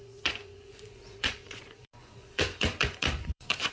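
A series of sharp knocks and taps: one about half a second in, another about one and a half seconds in, then a quick run of about six close together in the second half. A faint steady tone sits underneath them.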